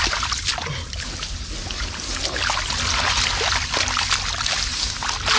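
Hands splashing and squelching in shallow muddy water, with many small irregular splashes and sloshes.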